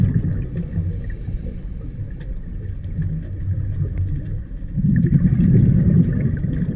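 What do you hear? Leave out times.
Scuba diver breathing through a regulator, heard underwater.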